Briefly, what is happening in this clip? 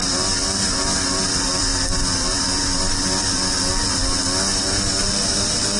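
Snowmobile engine running steadily, its pitch wavering slightly up and down, with a steady high hiss over it.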